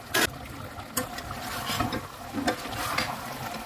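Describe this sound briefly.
Metal ladle knocking and scraping against a stainless steel pot while stirring vegetables, a dozen or so sharp clanks at irregular intervals.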